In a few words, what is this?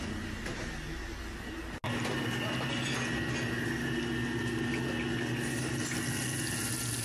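machine hum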